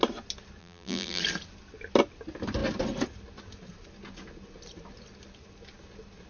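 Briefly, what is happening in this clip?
Dishes being hand-washed at a kitchen sink: scattered clinks and knocks of plates, cutlery and a metal pot.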